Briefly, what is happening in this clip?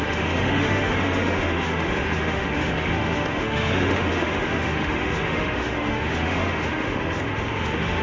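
A car engine idling with a steady low hum.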